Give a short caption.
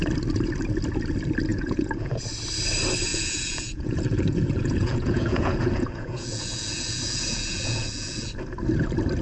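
Scuba diver breathing through a regulator underwater: a hissing inhale through the demand valve.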